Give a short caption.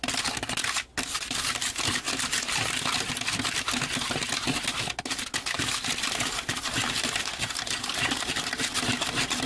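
Small plastic stirrer scraping and clicking rapidly against a plastic mould tray as candy powder and water are mixed into a paste.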